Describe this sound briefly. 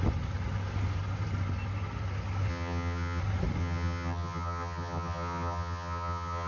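A 200 HP Mercury Saltwater Series outboard running with the boat under way, with wake water rushing and wind on the microphone. The engine note shifts abruptly a few times as separate shots are cut together.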